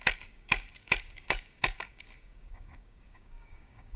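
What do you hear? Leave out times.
Paintball fire.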